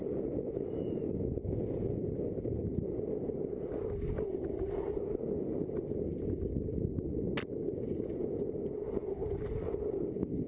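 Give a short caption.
Downhill mountain bike racing over a rocky dirt track, heard through the rider's action camera: a constant rush of wind and tyre rumble with chassis rattle.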